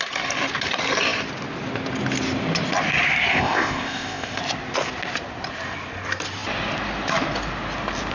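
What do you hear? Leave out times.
Stunt scooter wheels rolling over concrete skatepark ramps, with repeated sharp clacks as the scooter lands and its deck and wheels strike the concrete.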